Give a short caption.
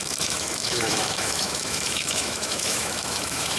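Water sprinkling from a galvanized metal watering can onto soil around seedlings.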